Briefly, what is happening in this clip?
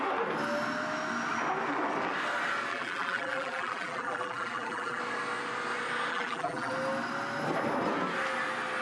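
SHARP EC-KP7F-A stick vacuum cleaner running steadily with its floor nozzle sucking at a thin cotton child's blouse. Its whine shifts in pitch several times as the cloth is drawn onto the nozzle.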